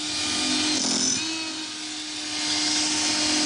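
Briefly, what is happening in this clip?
Corded electric demolition hammer chiselling into a concrete wall.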